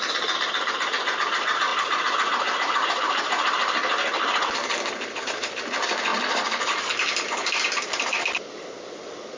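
Toothbrush bristles scrubbing teeth in quick back-and-forth strokes, a scratchy brushing sound that cuts off suddenly near the end.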